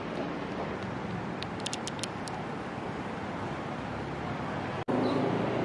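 Steady city traffic noise, with a quick run of faint high clicks about one and a half seconds in. It cuts out for an instant about four and a half seconds in and comes back louder.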